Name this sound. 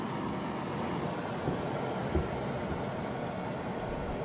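blow torch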